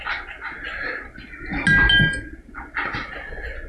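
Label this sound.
breath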